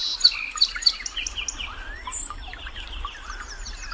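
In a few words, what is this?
birds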